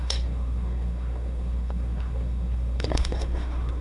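Washi tape being handled and pressed onto a paper planner page: one sharp tick just after the start, then a short run of small crackles about three seconds in, over a steady low hum.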